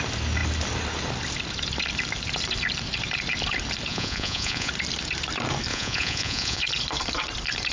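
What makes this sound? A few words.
cooking sounds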